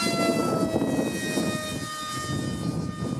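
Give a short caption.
Small radio-controlled foam F-16 parkjet flying past, its motor and propeller giving a loud, steady whine.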